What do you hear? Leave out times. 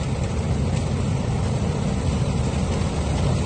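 John Deere 5310 tractor's three-cylinder diesel engine running steadily at working revs, driving a tractor-mounted harvester as it cuts dry maize, with the harvester's machinery noise over the engine hum.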